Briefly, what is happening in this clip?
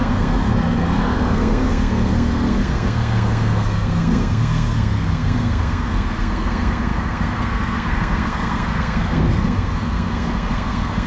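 Steady low road and engine rumble from a vehicle driving through city traffic.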